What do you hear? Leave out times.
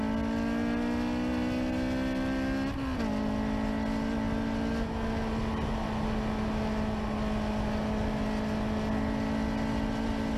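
Ariel Atom's engine heard from the open cockpit on track, pulling hard with its pitch climbing and dropping sharply at each upshift.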